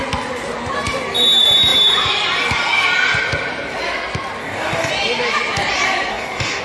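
A basketball bouncing on the court in repeated, irregular thumps under spectators' chatter, with a brief high steady tone about one and a half seconds in.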